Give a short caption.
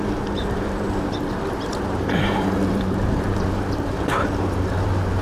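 RadRover fat-tyre electric bike riding on pavement: a steady low hum from the motor and tyres that drifts slowly in pitch, over wind and road noise.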